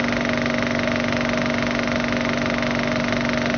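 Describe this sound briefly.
Film projector running: a steady mechanical whir and clatter with a constant pitch.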